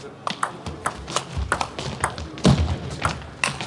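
Table tennis ball tapping and clicking in irregular sharp strokes as it is bounced on the table and racket around a serve, with a heavier knock about two and a half seconds in.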